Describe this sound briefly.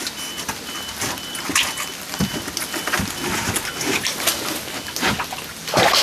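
Scattered knocks, scrapes and splashes of wooden boards being shifted in shallow muddy water under a stuck SUV, with rain dripping.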